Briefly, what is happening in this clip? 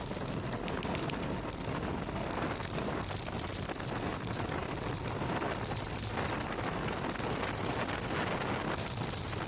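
Steady wind rush on the microphone with rumble from tyres rolling on asphalt, heard while moving along a road.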